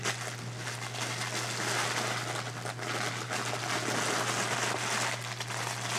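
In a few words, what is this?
plastic packaging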